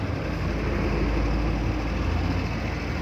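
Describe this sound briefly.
Steady vehicle engine rumble with a hiss of road or running noise, heard from inside the passenger vehicle.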